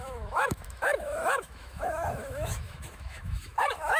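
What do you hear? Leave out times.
Small Pekingese–Chihuahua mix dog play-barking to get another dog to play: about eight short, sharp yapping barks, mostly in quick pairs.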